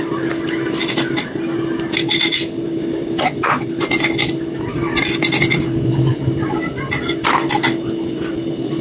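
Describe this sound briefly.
A spoon scraping and clicking against a ceramic plate as a saucy mixture is scooped off it.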